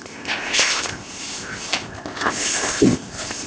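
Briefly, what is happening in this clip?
Handling of a plastic action figure: scattered sharp clicks and taps of hard plastic parts being fitted and moved, mixed with bursts of rustling and crinkling.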